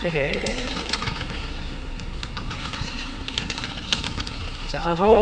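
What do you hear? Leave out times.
Computer keyboard typing: quick, irregular keystrokes with a few louder clicks.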